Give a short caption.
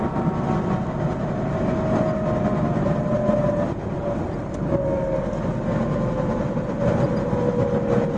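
MAN 16.370 HOCL coach heard from inside the passenger cabin while under way.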